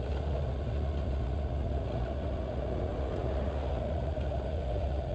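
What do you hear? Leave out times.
BMW R1100RT's air-cooled boxer twin engine running steadily as the motorcycle rides along, mixed with heavy wind and road noise on the bike-mounted microphone. Its pitch drifts up and down slightly a few times.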